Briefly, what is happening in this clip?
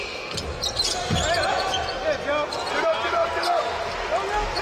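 Live basketball game sound: a ball bouncing on a hardwood court, with sneakers squeaking and players calling out during a drive to the basket and an offensive rebound.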